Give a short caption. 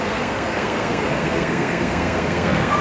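Steady rumbling train noise.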